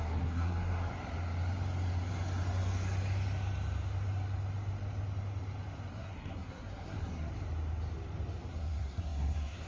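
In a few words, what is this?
bus engine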